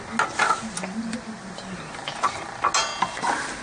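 Small hard objects clicking and clacking on a wooden desk as a circuit board and tools are handled: a few sharp taps, the loudest about half a second in and again near three seconds.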